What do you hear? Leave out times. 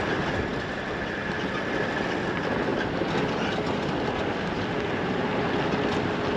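A 79 Series LandCruiser towing a caravan along a gravel road with corrugations and loose stones, heard from outside the vehicle: steady tyre-on-gravel rumble with continuous rattling.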